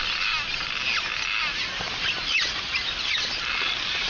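Cliff swallows calling at their mud-nest colony: a busy, overlapping chatter of short chirps and quick twittering notes.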